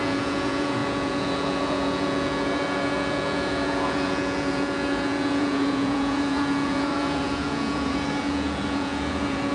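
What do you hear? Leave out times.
Okuma LB15 CNC turning center running under power: a steady machine hum with a constant tone.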